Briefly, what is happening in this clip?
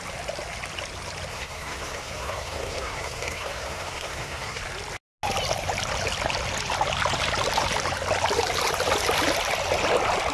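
Muddy rain runoff rushing along a sandy desert wadi bed, a steady churning rush of water.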